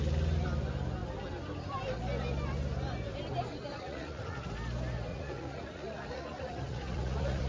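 Dense crowd babble, many voices talking and calling at once, with a low rumble that swells and fades about every two seconds.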